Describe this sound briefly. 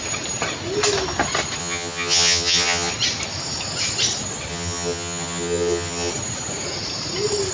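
White-eared brown dove cooing.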